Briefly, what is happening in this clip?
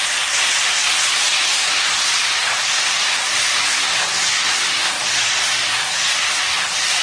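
Hot wok of fried flat rice noodles hissing and sizzling loudly, throwing off steam from a splash of water, while the noodles are tossed in the pan over the gas flame.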